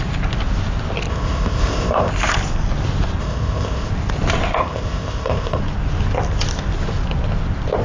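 A marker writing on a whiteboard: a few short, separate taps and scrapes of the pen on the board, over a steady low hum.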